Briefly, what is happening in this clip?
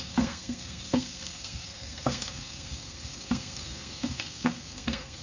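Chopped garlic and onion sizzling in hot oil in a nonstick frying pan while they are sautéed, with a wooden spatula scraping and knocking against the pan in irregular strokes as it stirs.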